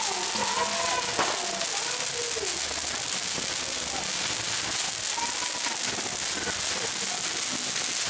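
Ground fountain firework spraying sparks with a steady hiss, with one sharp pop about one and a half seconds in.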